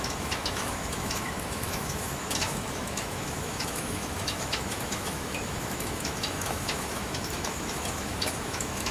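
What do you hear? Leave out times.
Water dripping from the bottom of sand-filled chambers into aluminium foil trays as excess irrigation water drains through the sand: irregular light ticks over a faint steady hiss.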